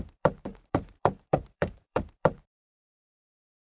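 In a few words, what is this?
knocking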